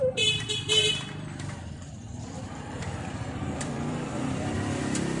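Light metal clinks of a rusty bicycle chain being worked back onto the rear sprocket by hand, over a steady low engine hum. A held tone fades out in the first second.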